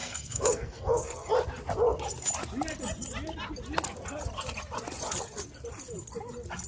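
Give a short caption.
Dogs play-wrestling and vocalizing: yipping, whining and barking.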